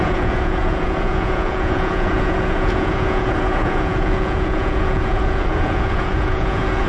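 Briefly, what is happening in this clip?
Electric bike's motor whining steadily while riding, its pitch rising slowly as the bike speeds up, over wind and tyre noise.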